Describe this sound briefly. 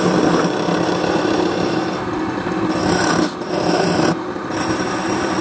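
Wood lathe running with a steady hum while a hand-held turning tool scrapes and cuts the spinning wooden cup, with a continuous rasping of steel on wood.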